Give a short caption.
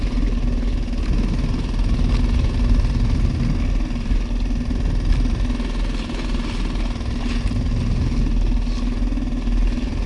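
The gas motor of a motorized fishing kayak running at a steady speed with a constant hum, under a heavy low rumble of wind on the microphone.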